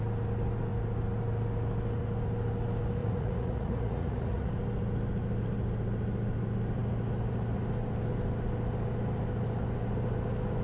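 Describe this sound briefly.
Chevy Kodiak C4500's 6.6 Duramax V8 turbodiesel under way, with road noise: a steady low engine drone and a fainter higher hum, even throughout, with no revving.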